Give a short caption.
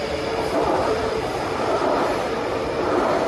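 Taipei Metro C381 electric train accelerating out of an underground platform. Its traction motors whine, rising steadily in pitch, over the noise of the wheels on the rails.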